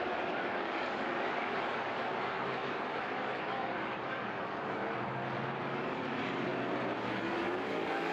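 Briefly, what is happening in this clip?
A pack of Strictly Stock race cars running hard around an oval track, with many engines blending together.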